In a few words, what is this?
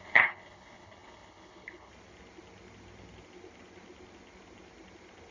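sizzling butter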